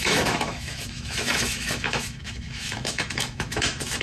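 A sharp tap about a quarter second in as a torn paper slip is set down in a cardboard shoebox, followed by a few faint clicks of the paper and hand against the cardboard.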